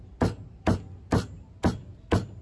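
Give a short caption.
Pestle pounding ingredients in a mortar.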